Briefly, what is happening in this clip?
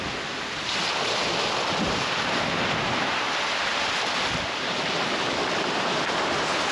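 Small waves breaking and washing up a sandy beach.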